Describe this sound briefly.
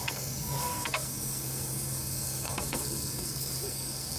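Steady high-pitched insect chirring.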